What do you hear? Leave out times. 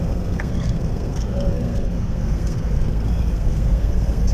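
Car driving along, heard from inside the cabin: a steady low rumble of engine and road noise.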